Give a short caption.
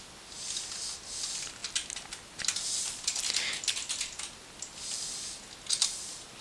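Computer keyboard being typed on in short runs of keystrokes with pauses between, faint and close.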